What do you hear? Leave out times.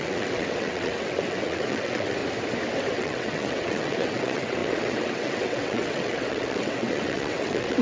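Fast-flowing river current rushing steadily.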